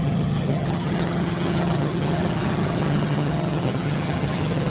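Engines of several mud-bogging off-road trucks running together, a loud steady drone whose pitch wavers slightly.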